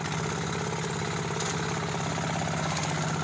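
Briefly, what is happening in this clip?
Diesel engine of a riding mud mower running steadily as it drives along the road, its note coming out through an upright exhaust pipe with a small muffler.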